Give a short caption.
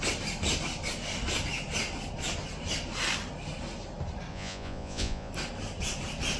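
Kitchen knife sawing slowly through the thick rind of a large watermelon, scraping in short, irregular strokes.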